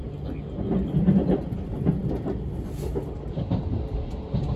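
JR 651 series electric train running, heard from inside the car: a steady low rumble with wheels knocking irregularly over rail joints and points, loudest about a second in.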